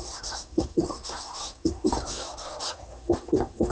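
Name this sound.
whiteboard marker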